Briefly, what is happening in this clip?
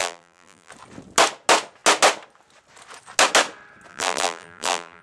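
A USPSA Open-division pistol fired rapidly: about fourteen shots, mostly in quick pairs of two, with short pauses between pairs as the shooter moves between positions.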